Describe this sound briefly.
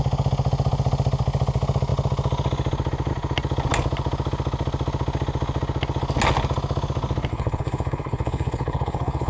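Kawasaki KX450F's single-cylinder four-stroke engine idling steadily.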